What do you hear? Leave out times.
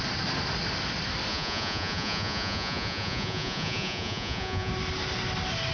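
Freight train of covered wagons rolling past: a steady rumble of wheels on rails with a high hiss.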